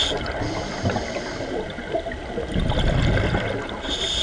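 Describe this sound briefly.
Scuba diver breathing through a regulator: short hissing inhalations and about four rounds of exhaled bubbles rumbling, heard through the camera's underwater housing over a steady underwater hiss.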